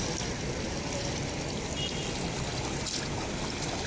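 Water pouring and trickling off a wet cast net as it is hauled up out of a river.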